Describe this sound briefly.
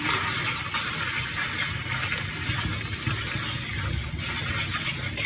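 A utensil stirring and scraping in a metal kadai, with scattered clinks against the pan, over a steady sizzle of garlic, ginger and onion frying in oil.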